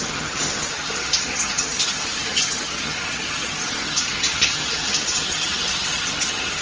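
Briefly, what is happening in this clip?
A shower spraying steadily onto a tiled floor.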